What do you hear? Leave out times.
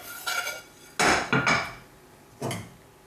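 Steel spoon scraping and clinking in a non-stick frying pan as dry-roasted coconut and spices are scooped out, a handful of short, irregular scrapes with light ringing.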